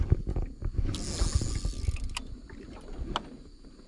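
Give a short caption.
Knocks and low rumble of people moving about in an aluminium boat.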